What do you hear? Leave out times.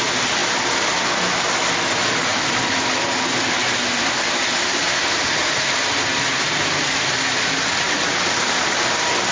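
Several O gauge model trains running at once on three-rail track loops: a continuous, even rolling noise of wheels on rail and electric motors.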